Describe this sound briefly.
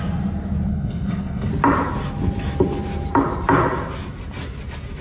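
A series of irregular knocks and taps on wood, about eight in all, with rubbing and handling sounds between them.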